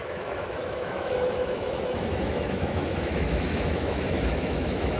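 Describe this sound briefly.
Freight train of tank wagons hauled by an electric locomotive rolling past close by.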